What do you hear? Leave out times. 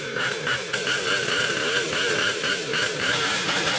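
Small engine of a mini pocket-bike running, its pitch wavering up and down as it is revved.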